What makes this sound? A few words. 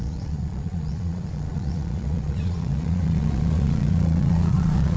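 road traffic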